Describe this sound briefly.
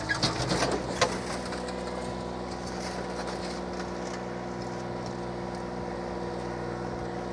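Kubota diesel engine of a stand-on skid steer running steadily at half throttle while its bucket pushes a wrecked car over.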